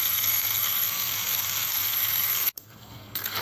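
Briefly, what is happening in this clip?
Battery-powered toy locomotives running: small electric motors and plastic gears whirring, with rapid clicking and rattling from the gears and wheels on plastic track.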